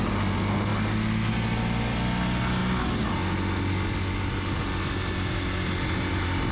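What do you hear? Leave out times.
Motorcycle engine running while riding, its pitch rising and falling as the speed changes, over a steady rush of wind and road noise.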